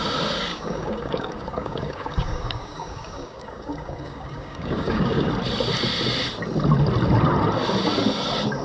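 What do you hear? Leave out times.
Scuba breathing heard underwater.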